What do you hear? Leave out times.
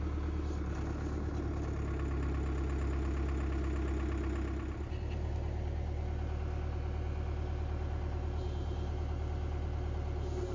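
Demag V72 mobile crane's Deutz F4L912 air-cooled four-cylinder diesel running, its engine speed stepping up and down several times.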